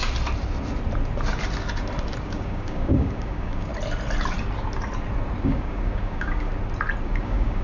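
Melted candle wax being poured into a candle mold, dripping and trickling, with a couple of soft knocks from the vessels being handled.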